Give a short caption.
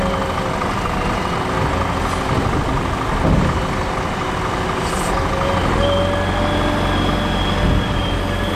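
Heavy diesel engines of a Scania tipper truck and a Claas Torion wheel loader running steadily.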